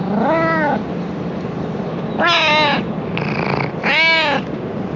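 Domestic cat meowing three times, each meow about half a second long, the second and third much louder than the first.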